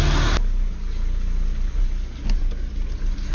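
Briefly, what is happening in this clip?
Ford car engine idling just after a cold start, warming up, with a steady low rumble heard from inside the cabin.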